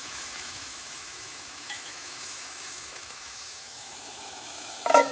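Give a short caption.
Food sizzling steadily in a frying pan on a Trangia camping stove.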